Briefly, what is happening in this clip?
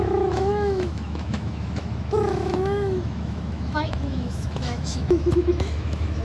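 A cat meowing from under a parked car.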